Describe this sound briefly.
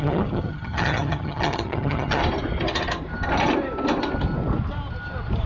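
Clicks and rattles of a flatbed trailer's strap winch and its ratchet while a cargo strap is worked tight over the load, over a low steady rumble.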